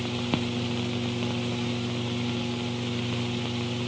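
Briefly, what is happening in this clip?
Steady hum and hiss of an early-1930s optical film soundtrack between lines of dialogue.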